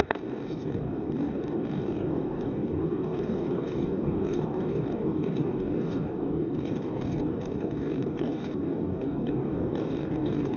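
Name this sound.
wind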